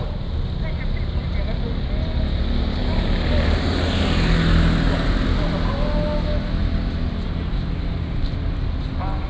Xinying Rd., Magong City - The entrance to the market
The entrance to the market, the fish market
22 October 2014, 06:22